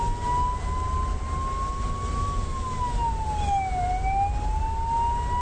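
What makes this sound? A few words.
ambulance siren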